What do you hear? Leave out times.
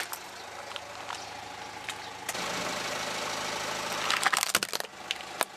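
A car's engine running while its tyre rolls over hard plastic toys, breaking them with clusters of sharp cracks and snaps.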